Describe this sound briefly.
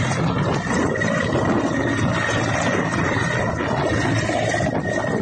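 Military helicopter running on the ground: steady rotor and engine noise with a thin, high turbine whine.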